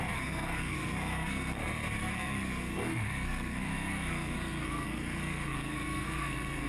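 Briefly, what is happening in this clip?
ATV engine running as the quad is ridden over a muddy trail, its revs rising and falling.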